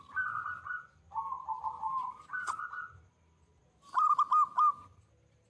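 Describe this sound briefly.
Zebra dove (perkutut) singing.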